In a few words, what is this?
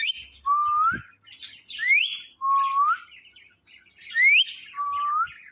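parakeet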